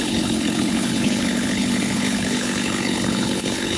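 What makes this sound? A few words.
chainsaw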